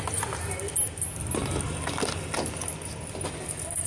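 Light metallic jingling and scattered clicks from a charm bracelet on the hand holding the phone, over a steady low hum of store ambience.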